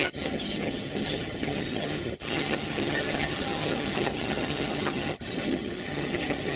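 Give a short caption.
White Pass & Yukon Route passenger train running on its narrow-gauge track, heard from aboard: steady rumble with wheels clacking over rail joints. The sound is made of several clips cut together.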